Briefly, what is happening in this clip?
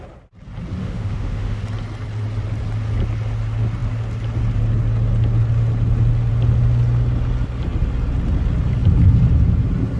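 Thunderstorm.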